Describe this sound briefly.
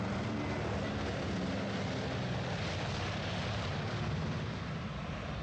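Consolidated PBY-5A Catalina's twin radial piston engines running loud.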